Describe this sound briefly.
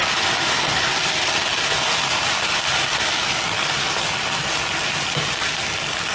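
Diced Spam, fish cake and vegetables sizzling in a hot frying pan as anchovy stock is poured in and the mixture is stirred with a wooden spatula.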